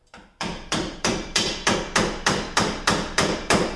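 Hammer blows on the steel front wheel hub of a GMC Yukon, struck at the bearing hub during its replacement. About a dozen sharp, ringing strikes come evenly, roughly three a second, starting about half a second in.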